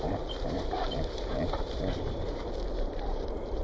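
Dogs running about on grass, their paws padding on the turf in light, irregular patters over a steady low rumble.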